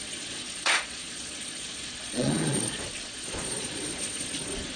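Two sharp knocks of a kitchen utensil about a second apart, over the faint steady sizzle of steak frying in a skillet.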